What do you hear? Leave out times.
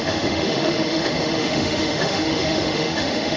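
Loaded iron-ore wagons of a long freight train rolling past.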